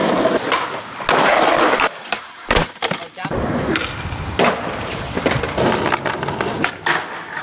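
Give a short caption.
Skateboard sounds on concrete: wheels rolling and scraping, with a series of sharp clacks as the wooden board is popped, lands and hits the ground.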